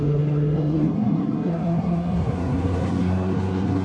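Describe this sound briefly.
A Fiat 126 race car's tuned 1,300 cc engine, heard from inside the cabin, pulling hard through the gears.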